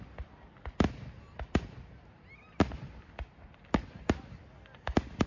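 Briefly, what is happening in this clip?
Aerial fireworks shells bursting in a rapid, loud barrage of booms and crackles, with a few brief lulls between waves.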